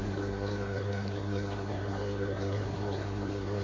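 Aquarium equipment running in a fish room: a steady low hum with water trickling and bubbling from the tank filters.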